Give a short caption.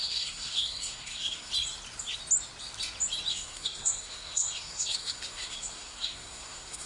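Small songbirds chirping.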